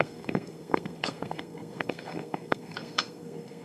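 Knife cutting raw chicken breast into chunks on a plastic cutting board: a string of faint, irregular knocks, about three or four a second, as the blade goes through the meat and taps the board.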